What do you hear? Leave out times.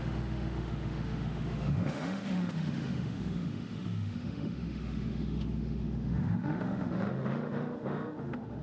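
Ford Shelby GT500's supercharged V8 idling steadily through its exhaust.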